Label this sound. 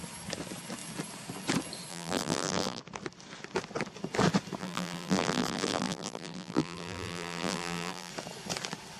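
rustling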